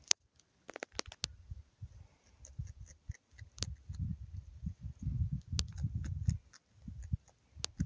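Gusts of wind buffeting the microphone in low, uneven rumbles, with scattered sharp clicks and ticks.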